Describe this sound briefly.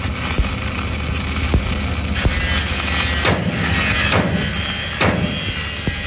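Stick-welding arc from a 6010 (5P) electrode running a vertical weld on steel plate.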